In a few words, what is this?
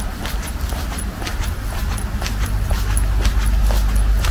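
footsteps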